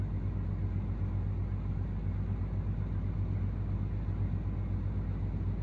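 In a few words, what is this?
wood chipper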